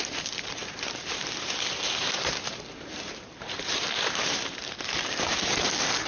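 Dry leaf litter and soil rustling and crackling as a hand digs around and pulls a porcino mushroom up out of the forest floor. It comes in bouts with a short lull about halfway and a few sharp clicks, and is loudest near the end as the mushroom comes free.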